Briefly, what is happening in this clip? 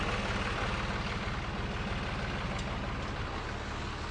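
Zetor 5245 tractor's diesel engine running steadily at low revs, with an even throb.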